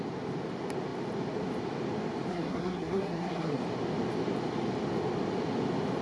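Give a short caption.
Waterfall and rapids pouring over rock ledges.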